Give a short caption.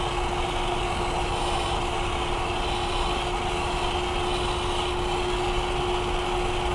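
Walnut-shell media blasting of the intake valves on a Volkswagen 2.0T engine: compressed air driving the media through the intake port gives a steady hiss, over the constant whine of a shop vacuum pulling the spent media and carbon out.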